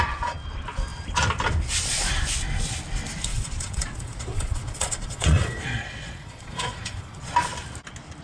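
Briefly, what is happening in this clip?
Ratchet and socket on a long bar working the rusty exhaust flange bolts of a car's front pipe, with scattered sharp metal knocks and clinks.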